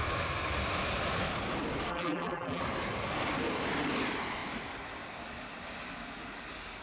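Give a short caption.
Class 365 electric multiple unit passing close at speed.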